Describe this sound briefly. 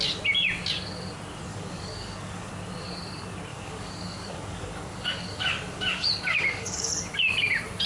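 Wild birds calling in short sharp chirps and trills, coming in scattered clusters, with an insect's steady high ticking behind them.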